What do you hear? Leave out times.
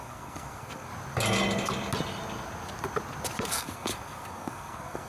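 A basketball bouncing on an outdoor asphalt court as it is dribbled: sharp single bounces at irregular spacing, some in quick runs.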